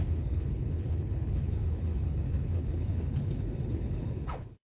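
Airliner cabin noise: a loud, steady low rumble of engines and airflow, which cuts off suddenly near the end.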